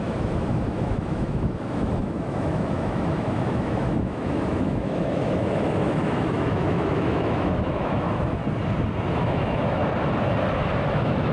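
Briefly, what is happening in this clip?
Boeing 747-400's four Pratt & Whitney turbofan engines at takeoff thrust: loud, steady jet noise through the takeoff roll, liftoff and climb-out, growing slightly louder, with a thin high whine that slowly falls in pitch as the jet passes.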